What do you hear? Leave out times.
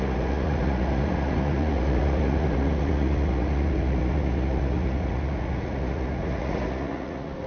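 City bus engine and drivetrain heard from inside the bus as it pulls away from a stop and picks up speed.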